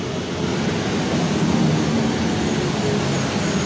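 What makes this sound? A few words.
passenger train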